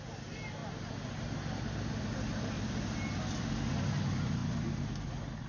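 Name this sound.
car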